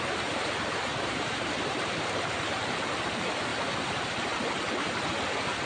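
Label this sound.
machete, river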